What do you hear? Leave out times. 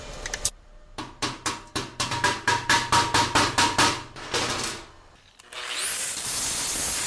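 Stick (shielded metal arc) welding: a thin 2 mm electrode at about 40 amps DCEN crackling and sizzling as it runs a bead on thin 1.5 mm steel tube without burning through.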